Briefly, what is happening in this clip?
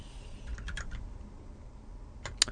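A few keystrokes on a computer keyboard as a command is typed, coming in two short clusters.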